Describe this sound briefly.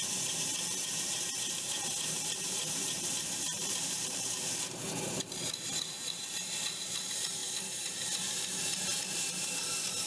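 Band saw running and cutting a wooden board, its blade bent with an S-shaped kink and knocking as it pounds in and out of the cut. The knocking comes from the bent blade, not from a badly adjusted thrust bearing.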